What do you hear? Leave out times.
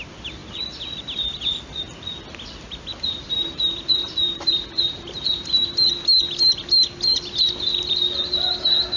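Ducklings peeping.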